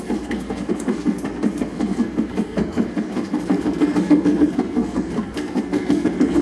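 Large cat exercise wheel spinning under a running cat: a steady rapid rattle.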